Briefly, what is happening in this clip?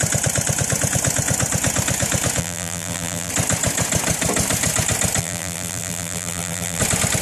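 Ruggerini diesel engine of a Toselli crawler loader running steadily.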